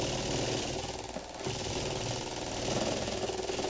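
Rapid, steady mechanical chatter of a stack of magnets knocking up and down against a pulsed Rodin coil, driven by the coil's pulses at a few tens of beats a second: the 'piston effect'.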